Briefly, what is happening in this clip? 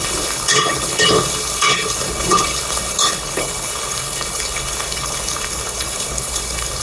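Sliced onions and green chillies frying in hot oil in a pot, a steady sizzle throughout.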